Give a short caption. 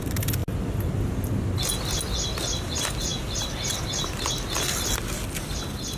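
Outdoor ambience of birds chirping: a few short rising calls.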